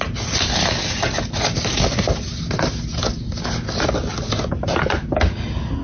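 A folded slip of paper being unfolded by hand, crinkling in a string of short, irregular crackles.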